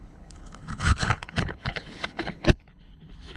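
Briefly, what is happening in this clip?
Handling noise from a landing net and forceps while a caught trout is being dealt with.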